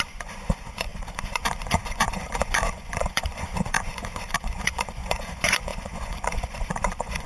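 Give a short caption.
Dry grass rustling and clicking against a camera on a running dog's back, with the knocks of the dog's footfalls and jostling gear; many sharp irregular clicks over a constant swish.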